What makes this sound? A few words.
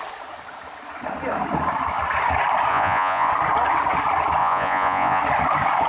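water splashing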